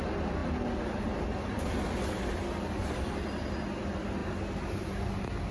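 Scania K230UB single-deck bus heard from inside the cabin: a steady low engine drone and road rumble as it runs. A steady hum in the drone drops away about five seconds in.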